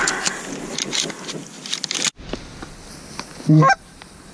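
Rustling and clicking of dry grass and blind cover for about two seconds, then, after an abrupt cut, a single short, loud goose honk near the end.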